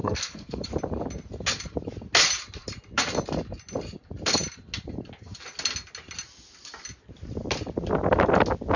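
Knocks, clicks and clatter from someone climbing up to a wall floodlight, with rustling that grows louder from about seven and a half seconds in.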